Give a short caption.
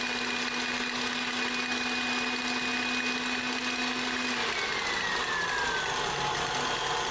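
KitchenAid Classic Plus stand mixer running, its wire whip beating cream cheese and egg yolks in the steel bowl.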